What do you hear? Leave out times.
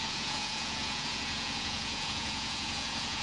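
Band sawmill running steadily, its blade cutting along a timber plank, with a constant low rumble under a high hiss.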